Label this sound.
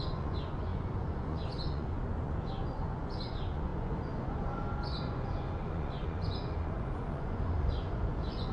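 birds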